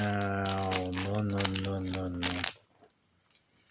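A man's long, drawn-out vocal sound of admiration, one steady low note held for about two and a half seconds that falls slightly before stopping, over the crinkling of a plastic foil toy wrapper.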